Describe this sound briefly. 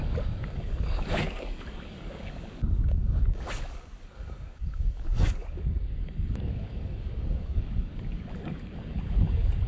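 Strong gusty wind buffeting the microphone: a heavy rumble that swells and eases.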